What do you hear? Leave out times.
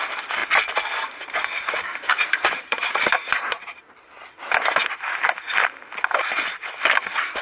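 Close scraping, crackling and knocking on the trail camera's casing, sudden clicks over a rough scrape, with two short breaks.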